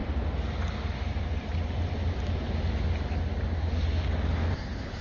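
Wind buffeting the microphone over the open sea, a loud low rumble with a wash of noise on top, easing a little about five seconds in.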